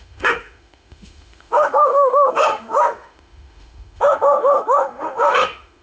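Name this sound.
dog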